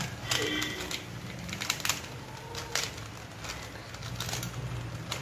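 Plastic 3x3 Rubik's Cube being solved by hand: its layers turning and snapping into place in irregular clicks and clacks, about one or two a second, the sharpest near the end.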